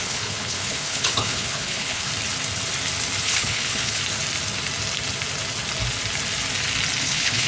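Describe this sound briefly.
Soft-shell crabs frying in butter and oil in a cast-iron skillet: a steady sizzle.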